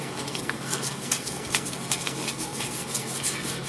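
1992 Donruss baseball cards being flipped through by hand, the cards sliding and flicking against each other in a quick, irregular run of light ticks.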